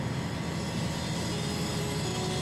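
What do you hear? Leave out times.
Steady low rumble and hiss of outdoor ambient noise.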